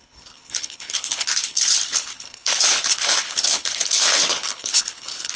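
Foil wrapper of a trading-card pack crinkling and being torn open by hand: a dense, irregular crackle lasting about four seconds, loudest in the second half.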